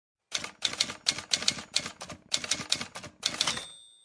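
Typewriter keys clacking in a quick run of about fifteen strikes, four or five a second, ending with a short bell-like ding.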